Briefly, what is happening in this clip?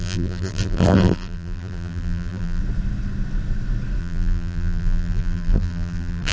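Train running, heard from inside the carriage: a steady low rumble.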